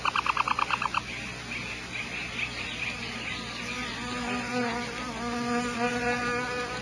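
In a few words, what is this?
barn owl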